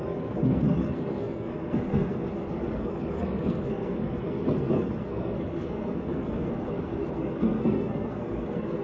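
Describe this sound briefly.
KiHa 120 diesel railcar running along the line, heard from on board.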